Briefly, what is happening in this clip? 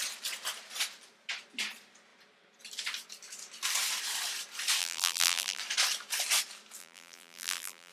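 Sheets of packing tissue paper rustling and crinkling in irregular bursts as they are crumpled and stuffed into fabric ruffle bags.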